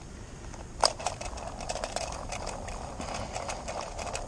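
A sharp click about a second in, followed by a run of light, irregular clicks and rattles.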